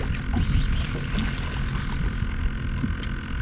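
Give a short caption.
Fishing reel being cranked as a small speckled trout is reeled in, with a steady low rumble of wind and water against the boat and scattered light clicks.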